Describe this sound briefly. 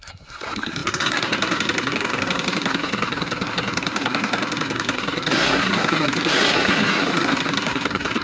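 Honda GX200 clone, a single-cylinder four-stroke small engine fitted with a GX160 head, rod and flywheel, starting up: a few short sounds.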